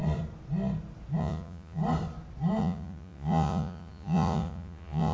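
Jaguar's sawing call: a long run of hoarse, rasping grunts, roughly three every two seconds.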